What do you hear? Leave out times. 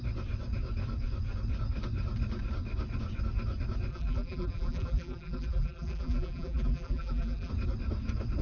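Mother dog panting steadily while her newborn puppies nurse, over a steady low hum.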